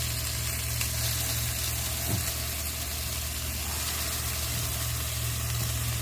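Marinated raw chicken kabobs sizzling on the hot grate of a preheated Ninja indoor electric grill, a steady frying hiss over a steady low hum.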